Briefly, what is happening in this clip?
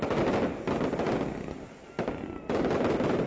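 Fireworks display.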